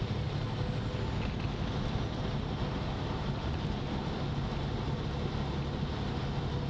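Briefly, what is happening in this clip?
Steady drone of a truck's engine and road noise inside the cab at highway speed.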